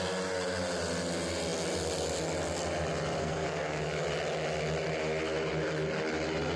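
A pack of four speedway motorcycles, each with a 500 cc single-cylinder methanol engine, racing flat out through a bend. Their engine notes overlap in a loud, continuous drone that drifts up and down in pitch.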